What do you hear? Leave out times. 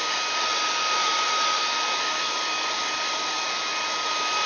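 Handheld blow dryer running steadily, a whine over its rushing air, as it dries chalk paste on a wooden cutout.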